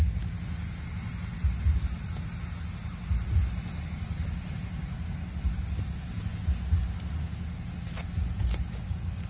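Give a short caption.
Wind buffeting the microphone: an uneven, gusty low rumble with a steady low hum beneath it, and a few faint clicks.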